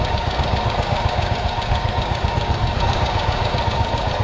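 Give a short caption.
A 1953 Ransomes MG6 crawler tractor's 0.6-litre single-cylinder petrol engine idling at a standstill, with a steady, rapid beat.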